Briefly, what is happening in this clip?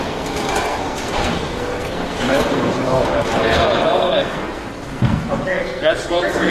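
Hand-crank material lifts being cranked down under a heavy countertop.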